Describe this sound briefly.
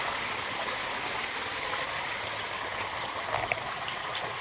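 A small woodland waterfall pouring steadily into a pool, a continuous rush of falling water.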